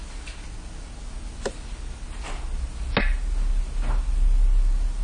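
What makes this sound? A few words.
move sound effect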